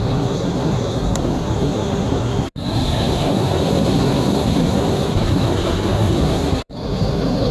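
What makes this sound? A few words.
river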